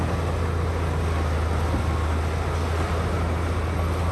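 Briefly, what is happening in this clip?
Crawler bulldozer's diesel engine running steadily under load as the blade pushes dirt, a deep steady hum throughout.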